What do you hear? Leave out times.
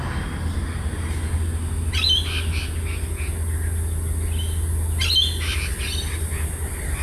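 Birds chirping and calling in short, scattered bursts over a steady low rumble.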